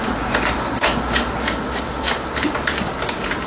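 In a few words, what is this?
camcorder casing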